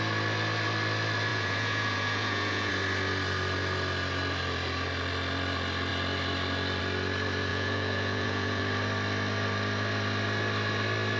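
A 110cc motorbike engine running steadily at an even pitch while riding up a slight climb on the road.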